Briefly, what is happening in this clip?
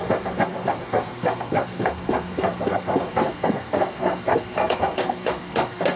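Fingers tapping on hard plastic toy carrying cases.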